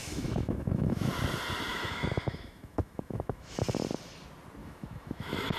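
A woman breathing deeply in and out, about four long breaths, with a few small clicks between them.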